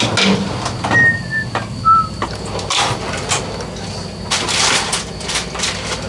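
Metal tools clinking and clattering in a tool chest drawer as it is rummaged through and slid, a run of sharp knocks and rattles over a low steady hum.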